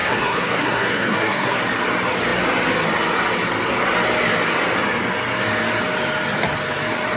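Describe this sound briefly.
Dyson Ball Animal 2 upright vacuum cleaner running steadily as it is pushed back and forth over a rug: an even motor and suction noise with a faint high whine, swelling slightly with each stroke.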